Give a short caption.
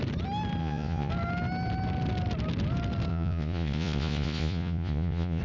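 Speedboat running at high speed: a steady engine rumble mixed with heavy wind buffeting the microphone.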